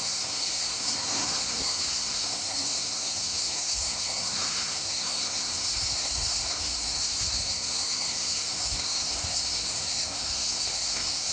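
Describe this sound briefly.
River water running in a rocky pool, with soft splashes of a person wading and swimming, over a steady high hiss.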